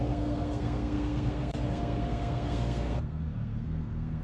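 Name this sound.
room tone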